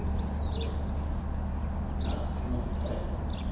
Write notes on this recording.
Passenger and cargo trains on railway Divača, Slovenia. Recorded with Lom Uši Pro, MixPre II.